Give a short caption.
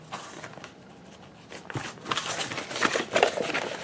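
Manila clasp envelope being opened and handled: a few faint ticks.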